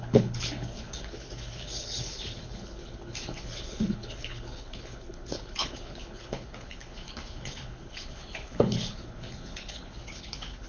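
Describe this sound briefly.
Hand-eating sounds from rice and curry on metal plates: wet squishes of fingers mixing rice and gravy, small clicks of fingers against the plates, and mouth sounds of chewing, with a few louder brief smacks, over a steady low hum.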